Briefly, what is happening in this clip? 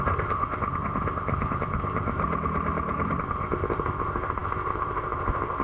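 Off-road dirt bike engine running close by at low trail speed.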